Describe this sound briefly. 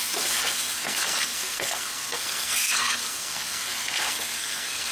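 Mixed pork offal frying on a large flat steel griddle: a steady sizzle broken by sharp knocks and a few louder scraping stretches as the pile is stirred.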